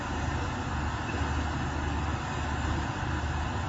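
Steady background noise with a low rumble underneath and an even hiss above, no distinct events.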